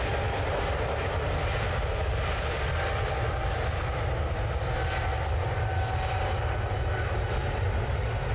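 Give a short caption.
Jet airliner engines spooling up.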